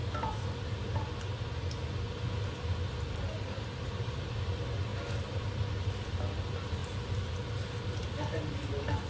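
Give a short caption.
Garlic cloves sizzling lightly in oil in a nonstick saucepan while a wooden spatula scrapes and taps against the pan.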